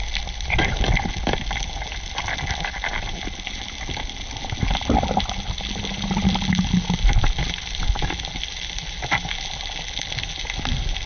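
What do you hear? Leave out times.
Underwater sound picked up by a diver's camera: a steady crackling hiss full of small clicks, broken by a few sharp knocks and low thumps.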